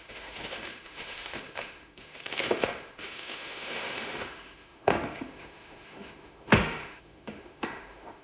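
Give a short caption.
A padded plastic mailer bag crinkling and tearing as it is opened by hand, in quick crackly bursts, with a steadier rustle as the contents slide out.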